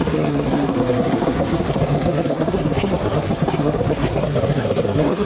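Ski-Doo snowmobile engine running at idle through an MBRP aftermarket exhaust can, with a fast, choppy pulse. Near the end the throttle is blipped and the engine pitch rises and falls.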